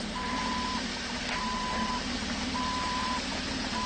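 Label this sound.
jeep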